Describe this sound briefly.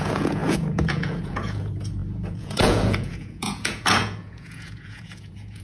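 Hands working slime and its plastic containers: rustling and scraping.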